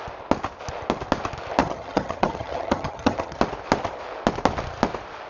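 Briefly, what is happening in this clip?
Fireworks display heard from about 140 m.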